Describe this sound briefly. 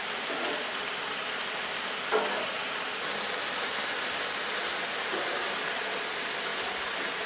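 Bacon strips sizzling steadily on a Blackstone steel flat-top griddle.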